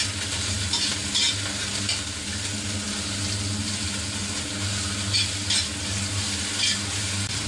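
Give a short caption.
Chopped chillies, shallots, garlic and shrimp paste sizzling in hot oil in a nonstick wok while a slotted spatula stirs them, knocking and scraping against the pan many times. A steady low hum runs underneath.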